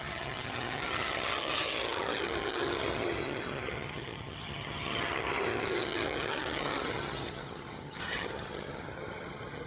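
Traxxas Stampede 4x4 brushless electric RC monster truck driving fast across asphalt. Its motor and drivetrain whine rises and falls in pitch over the rush of its tyres, loudest as it passes about two seconds in and again about five and a half seconds in.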